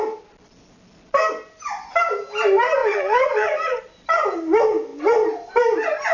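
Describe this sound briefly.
Two or more dogs vocalising as they play.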